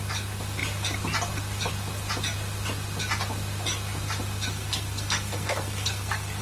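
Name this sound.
toy steam engine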